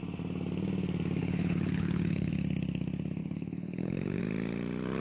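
Motorcycle engine running with a steady pulsing beat, then revving up, its pitch rising over the last second or so.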